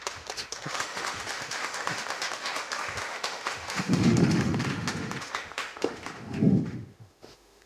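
An audience applauding at the end of a lecture, a dense patter of hand claps that dies away near the end. Two louder, low, muffled sounds close to the microphone come about four seconds in and again near the end.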